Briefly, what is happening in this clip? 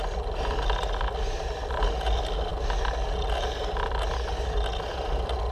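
Road bike riding along a sealed road, heard through a handlebar-mounted camera: a steady rumble of wind and tyre noise with small scattered rattles from the bars and mount.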